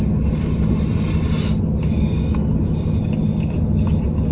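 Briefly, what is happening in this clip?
A vehicle engine idles with a steady low hum, heard from inside the parked car's cabin.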